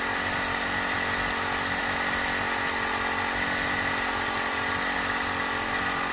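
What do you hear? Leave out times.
A small engine running at a steady speed with an even drone.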